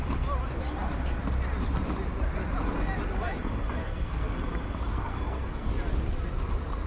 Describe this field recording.
Walking through the Park, Construction site noise, traffic sound, Binaural recording, Zoom H6+ Soundman OKM II